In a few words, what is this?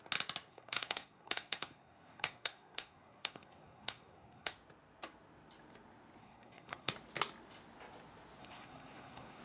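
alarm clock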